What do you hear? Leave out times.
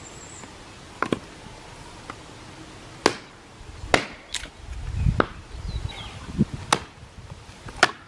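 Prandi hatchet chopping into short logs on a wooden stump, splitting them.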